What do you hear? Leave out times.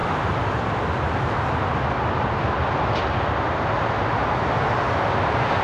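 Steady airport noise.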